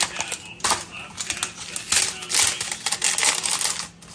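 Plastic instant-noodle seasoning packets crinkling and crackling as they are handled and a dried-vegetable packet is emptied over a bowl of dry noodles, with sharp irregular crackles, the loudest about half a second in and twice more a little after one and a half seconds in.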